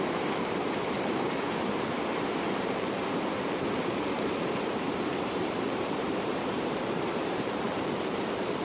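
Steady rushing of a fast glacier-fed mountain river.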